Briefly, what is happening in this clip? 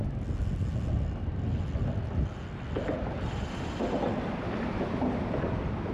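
Wind rumbling on the microphone, a steady low rumble, out on an open boat.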